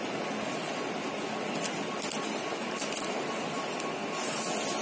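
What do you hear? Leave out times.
Plastic craft-wire strands being threaded and pulled through a woven toy by hand: scattered small clicks and rustles over a steady hiss.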